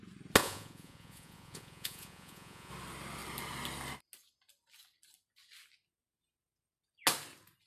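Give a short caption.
An axe chopping into a firewood log.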